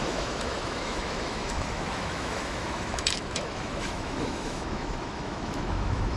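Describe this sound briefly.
Wind blowing on the microphone and sea washing against a concrete breakwater: a steady rush.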